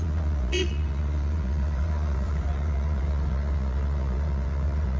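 A Caterpillar hydraulic excavator's diesel engine runs steadily with a low drone while the boom lifts the bucket out of the mud. There is a short, high squeak just under a second in.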